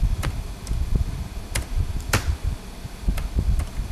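Computer keyboard keys tapped about six times, sharp separate clicks as an amount is entered, over a loud, uneven low rumble.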